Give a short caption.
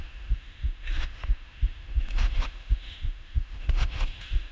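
Trampoline bounces picked up by a camera worn by the jumper.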